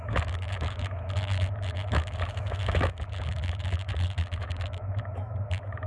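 Wind rushing over the microphone of a camera on a moving bicycle, a steady low rumble, with frequent clicks and rattles from the bike and mount jolting over the road surface.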